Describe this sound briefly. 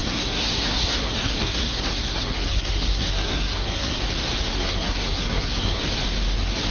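Steady rushing noise of wind on the microphone and water along the hull of a ferry underway, with a faint low hum.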